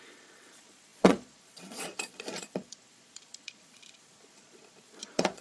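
Sharp clicks and light metallic rattling from a screwdriver and its bit set being handled and set to a small screw, with a loud click about a second in, a run of small clicks and rattles just after, and another sharp click near the end.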